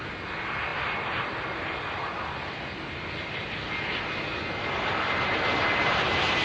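Airbus A320-232's IAE V2500 jet engines on final approach, a rushing jet noise growing louder as the airliner comes closer, with a steady high whine over it.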